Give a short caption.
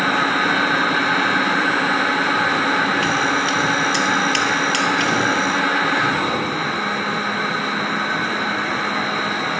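CNC lathe running in a machine shop while turning a metal bar: a steady machine hum and whine mixed with cutting noise.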